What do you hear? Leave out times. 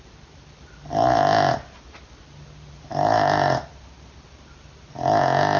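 A small dog snoring.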